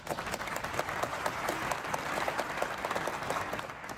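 Audience applauding, with many overlapping claps, starting all at once and thinning out near the end.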